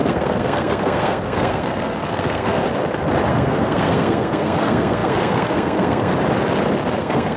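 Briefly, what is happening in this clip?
Motorcycle cruising at steady speed: wind rushing over the microphone, with the engine running underneath.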